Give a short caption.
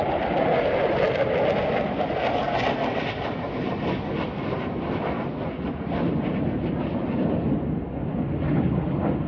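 Low-flying F-35 Lightning stealth fighter passing overhead.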